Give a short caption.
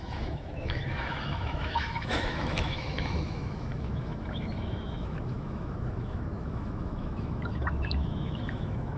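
Water sloshing and trickling around a largemouth bass held in shallow pond water for release.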